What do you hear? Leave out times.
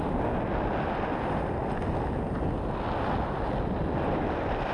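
Wind rushing over the camera's microphone at skiing speed: a loud, steady roar.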